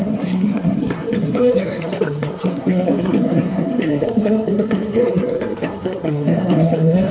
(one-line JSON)
{"title": "Görlitzer Park", "date": "2011-09-26 19:10:00", "description": "Great Artist in Gorlitzer Park, playinig a Bouzuki, Kalyuka, Jaw Harp, Microphone and Loop Station. Joining Mr. US aKa Mr. Youth. \"What would you do if you were the Pope?\"", "latitude": "52.50", "longitude": "13.43", "altitude": "36", "timezone": "Europe/Berlin"}